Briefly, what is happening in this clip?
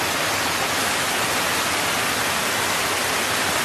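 Chitrakoot Falls, a very wide waterfall on the Indravati River in heavy flow, making a steady, unbroken rush of falling water.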